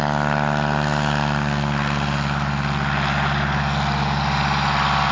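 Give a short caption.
North American T-6 Texan's nine-cylinder Pratt & Whitney R-1340 radial engine and propeller opening up to takeoff power.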